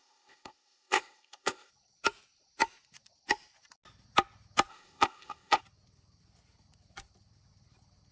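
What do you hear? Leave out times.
Rhythmic chopping.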